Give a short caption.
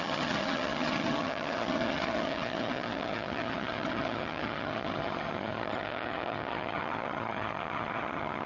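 Boeing 777-300ER's twin GE90-115B turbofans at takeoff thrust as the jet climbs away.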